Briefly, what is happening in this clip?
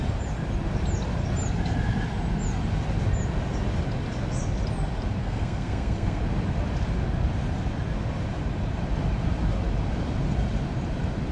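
Union Pacific coal train's hopper cars rolling slowly over a river bridge: a steady low rumble of wheels on rails.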